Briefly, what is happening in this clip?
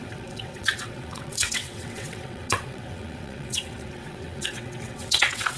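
Raw eggs being cracked against the rim of a stainless steel mixing bowl.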